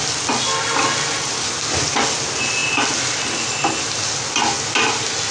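Chopped onions frying faintly in oil in a non-stick kadhai while a wooden spatula stirs them, knocking and scraping against the pan about seven times, the sharpest strikes near the end.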